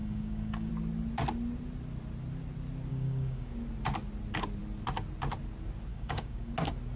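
Key presses on a Tandy Model 102's keyboard, its keys fitted with new switches: a single press about one and a half seconds in, then a quick run of presses from about four seconds in as a number is typed in, the last press the loudest.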